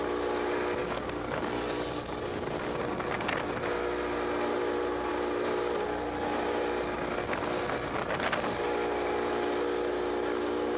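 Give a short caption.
Boat engine running steadily underway, a constant droning tone over the rush of wind and water.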